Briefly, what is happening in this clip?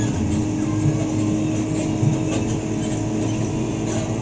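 Ride noise inside an Isuzu NQR medium bus under way: the diesel engine running, with steady road rumble and body rattles.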